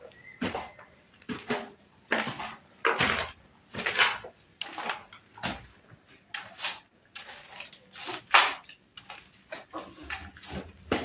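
Footsteps scuffing and crunching on debris-strewn concrete stairs, short irregular steps about one or two a second.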